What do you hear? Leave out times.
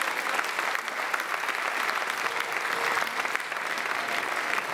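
Concert audience applauding steadily.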